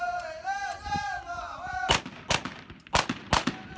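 Men singing a chant together in unison. About halfway through, the singing gives way to loud, sharp hand claps from the line of men, clapping in unison in an even beat of roughly two to three claps a second.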